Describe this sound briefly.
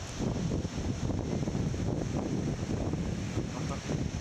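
Wind rumbling and buffeting on the camera microphone over the steady wash of surf.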